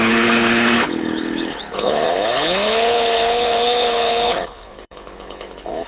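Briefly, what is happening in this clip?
Husqvarna two-stroke chainsaw revving up to full throttle and holding there, with a brief dip before it climbs again.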